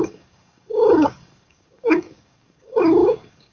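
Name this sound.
cat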